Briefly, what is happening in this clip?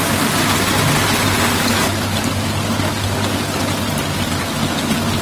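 Steady rain falling in a thunderstorm, an even hiss.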